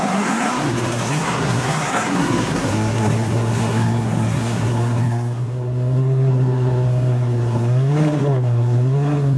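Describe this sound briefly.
Lifted mud truck's engine running and revving up and down as it pushes through deep flood water.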